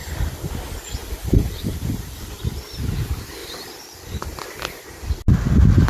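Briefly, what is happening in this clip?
Hinged aluminium toolbox door on a truck body being shut and opened with its chrome paddle latch: several sharp metallic clicks and knocks.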